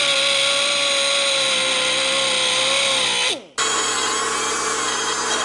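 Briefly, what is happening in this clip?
Cut-off wheel cutting through the tack welds on a steel bar, a steady high whine with a hiss of grinding.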